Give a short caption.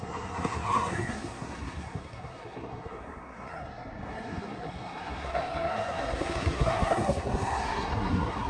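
Blackjack 42-inch 8S brushless RC catamaran running fast: the whine of its brushless motor and the hiss of its spray swell and fade as it makes repeated passes.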